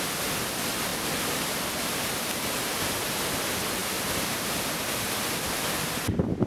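Large waterfall in full flow, pouring into a rock gorge: a loud, steady rush of falling water. It cuts off suddenly about six and a half seconds in, giving way to quieter, gusty low sounds.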